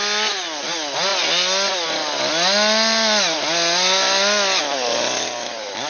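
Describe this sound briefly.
Large two-stroke chainsaw with a long bar carving into a log, its engine revving up and easing off again and again.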